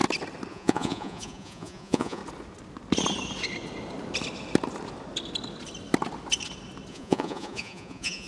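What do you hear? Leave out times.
Tennis rally on a hard court.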